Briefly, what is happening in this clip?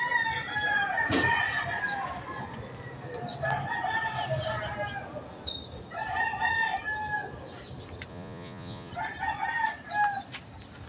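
Roosters crowing again and again, with chickens clucking in between.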